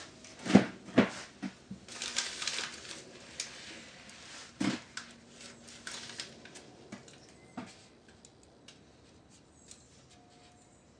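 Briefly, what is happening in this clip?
Hands handling a small knife and a potted apple tree during grafting work.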